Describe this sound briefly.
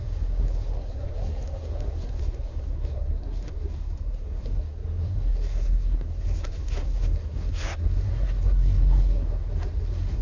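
Steady low rumble of a car driving slowly up a snow-covered road, heard from inside the cabin, with scattered light clicks and knocks.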